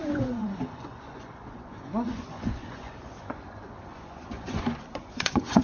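A man's voice making a drawn-out, wordless sound that slides down in pitch for about a second, with a short vocal sound a couple of seconds later. A few sharp clicks from handling come near the end.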